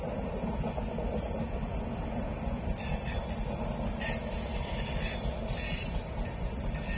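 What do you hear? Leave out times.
Passenger coaches of the Yesvantpur–Bikaner Express rolling past on a sharp curve with a steady heavy rumble.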